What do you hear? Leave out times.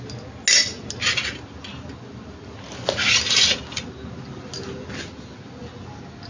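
Stainless steel spoon and dishes clinking and scraping while rice and curry are served onto a steel plate.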